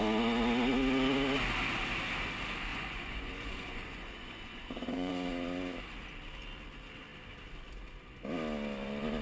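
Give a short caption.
KTM 150 SX two-stroke single-cylinder dirt bike engine being ridden hard, revving up in repeated bursts whose pitch climbs each time, dropping back between as the throttle is rolled off.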